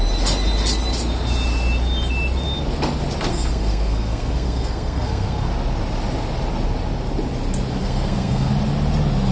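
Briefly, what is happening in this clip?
Hong Kong double-decker electric trams rolling along street tracks and drawing up at a stop, with a steady low rumble of wheels and motors over road traffic.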